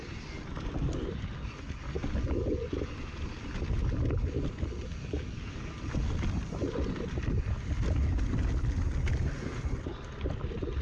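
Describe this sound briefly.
Wind buffeting a chest-mounted action camera's microphone as a Transition Patrol Carbon mountain bike rides down a dirt trail. Underneath are uneven tyre rumble and frequent knocks and rattles from the bike over rough ground.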